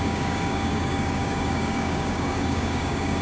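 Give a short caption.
Fire engine's engine running steadily nearby: a constant low drone with faint, steady high-pitched tones above it.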